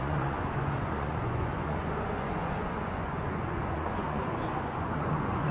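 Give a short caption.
Steady road traffic.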